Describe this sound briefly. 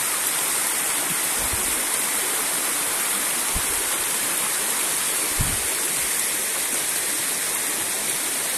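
Steady rushing of a forest creek, with a steady high hiss over it. A few soft low thumps of the phone being handled come through as it pans.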